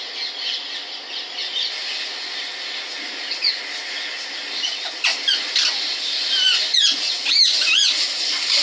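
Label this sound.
parakeet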